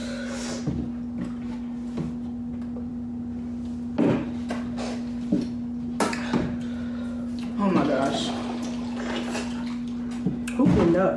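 Water poured from a plastic pitcher into a plastic cup for about a second, about two-thirds of the way through. Earlier there is a single sharp knock, like a cup set down on a table. A steady low hum runs underneath.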